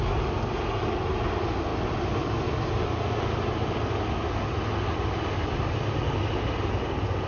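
A formation of helicopters flying past, heard as a steady low rumble.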